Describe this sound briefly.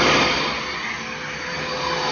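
Corded upright vacuum cleaner running on carpet: a steady motor whine over a rush of air, its tone wavering slightly with each push and pull.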